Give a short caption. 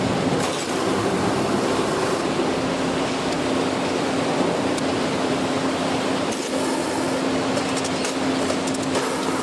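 International Baler TR12-T100 two-ram cardboard baler and its high-pressure hydraulics running loud and steady.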